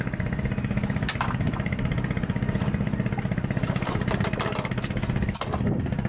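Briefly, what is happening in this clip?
A steady engine drone.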